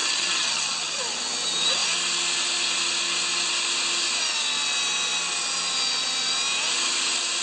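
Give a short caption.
Cordless drill running, spinning a tiny Q-tip to polish the inlet needle seat of a small-engine carburetor. The motor's pitch wavers a little as the trigger is eased.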